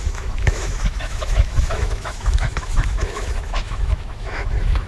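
A dog panting rapidly from running and play, many quick breaths a second, over a low rumble on the microphone.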